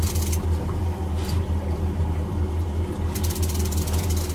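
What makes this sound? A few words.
boat engine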